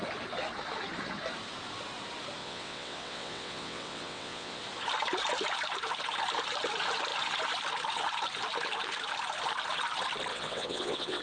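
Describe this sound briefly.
Water pouring steadily from a bamboo pipe into a plastic basin, with splashing as pumpkin seeds are rubbed and rinsed by hand in a woven bamboo basket.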